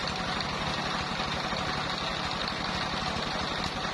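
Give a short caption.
Single-cylinder diesel engine running steadily, driving a homemade circular sawmill by belt, with no wood being cut.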